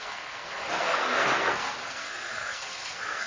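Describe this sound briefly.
Water spraying from a hose nozzle onto a car's side and tyre, rinsing off soap suds.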